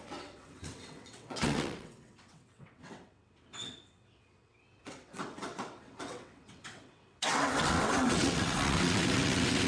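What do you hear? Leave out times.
A few clicks and knocks.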